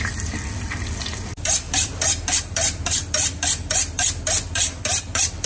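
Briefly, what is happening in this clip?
Cooking in a pan.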